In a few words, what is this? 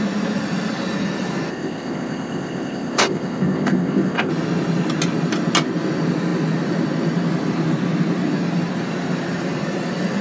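airliner cabin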